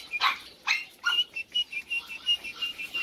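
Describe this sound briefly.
Small-breed dogs in wire cages barking and yapping in short, sharp, repeated barks.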